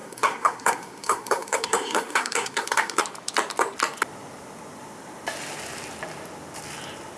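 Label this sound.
spoon and bowl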